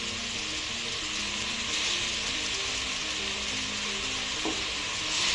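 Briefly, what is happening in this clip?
Vegetables sizzling steadily as they fry in oil in an open aluminium pressure cooker.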